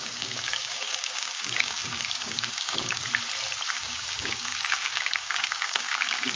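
Sliced onion and garlic frying in hot oil: a steady sizzle with many small crackles and pops, while a silicone spatula stirs them around the pan.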